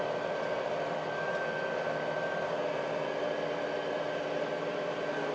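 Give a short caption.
Kubota 75-horsepower tractor's diesel engine running steadily under load while driving a 240 rotary tiller through grass, heard inside the closed cab. A thin, steady high whine sits over the engine hum.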